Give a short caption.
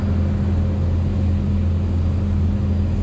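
Steady, loud low machine hum.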